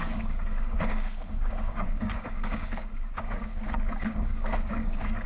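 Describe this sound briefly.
Laser dinghy hull slapping and splashing through choppy water, with spray and rushing water over the bow and frequent irregular knocks as it hits the waves. A constant low rumble of wind buffets the microphone.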